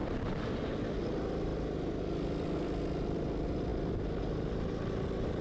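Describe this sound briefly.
Rental kart engine running hard at close range, heard from on board the kart, loud and continuous, its pitch shifting slightly as the kart goes through the corners.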